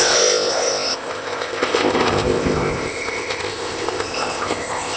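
Electric ducted-fan model jet whining as it lands and rolls along the runway. The whine wavers in pitch in the first second, then settles into a steadier, lower-level rush of fan noise.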